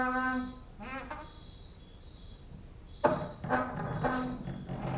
Mladinska, Maribor, Slovenia - late night creaky lullaby for cricket/15/part 1
cricket outside, exercising creaking with wooden doors inside